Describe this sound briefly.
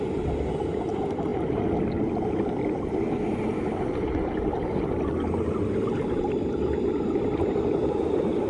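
Muffled underwater sound of a swimming pool as heard below the surface: a steady low rushing of moving water.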